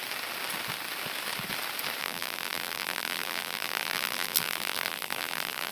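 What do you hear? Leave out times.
Heavy rain falling steadily, with scattered sharper taps of single drops close by.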